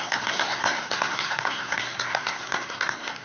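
A small congregation applauding, a steady patter of hand claps that thins out and dies away near the end.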